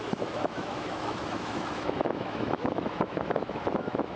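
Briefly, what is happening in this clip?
Wind buffeting the microphone over water splashing and slapping irregularly around a Zodiac inflatable boat on the sea.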